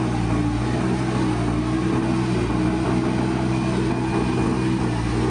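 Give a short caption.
JCB backhoe loader's diesel engine working under load as the front loader bucket pushes loose soil and rocks.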